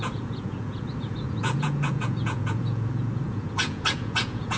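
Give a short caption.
Fox squirrel giving its angry alarm chatter.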